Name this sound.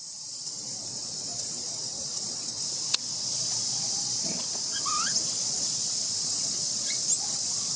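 insects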